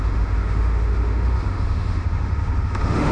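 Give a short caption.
Motorcycle engines running with a steady low rumble as two bikes pull away.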